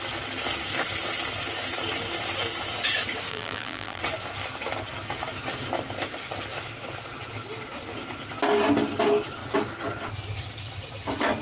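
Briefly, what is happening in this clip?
Luchi deep-frying in hot oil in a karahi: a steady sizzle as a perforated metal spatula presses the puffing bread down into the oil.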